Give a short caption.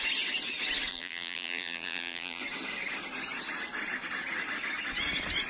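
Dense, rapid high-pitched twittering and chirping of small birds, the MP3 bird-call recording played as a lure for lime-stick trapping, going on without a break.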